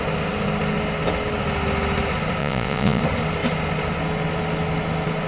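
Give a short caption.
Diesel engine of an old Sumitomo hydraulic excavator running steadily while loading broken concrete, its pitch stepping up and down as the machine works.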